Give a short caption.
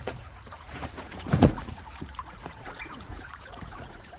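Old carpets and bedding being handled and loaded onto the bed of a kei truck: scattered rustling and scraping.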